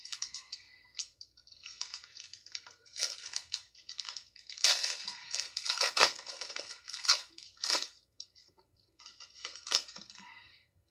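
Foil wrapper of a 2018 Panini Contenders football card pack crinkling and crumpling in the hands as the pack is opened. The crackling comes in irregular handfuls, loudest around the middle, and stops about a second and a half before the end.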